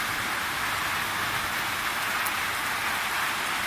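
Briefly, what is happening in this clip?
Steady rain, an even hiss.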